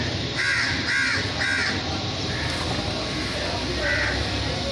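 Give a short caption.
A series of short, high animal calls.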